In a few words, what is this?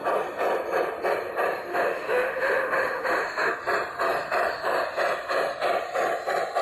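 model train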